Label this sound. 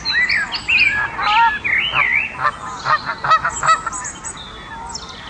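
birds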